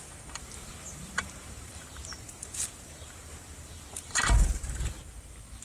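Wings of a house sparrow fluttering close by as it takes off from the feeding pan: one short, loud flutter about four and a half seconds in, trailing off over half a second. A few faint ticks before it.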